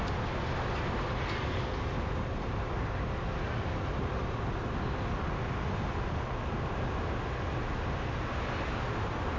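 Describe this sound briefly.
Steady street traffic noise: a constant low rumble of passing vehicles, with no single event standing out.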